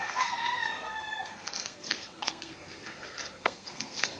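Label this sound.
rooster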